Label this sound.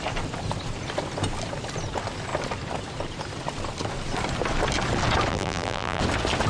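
horse hooves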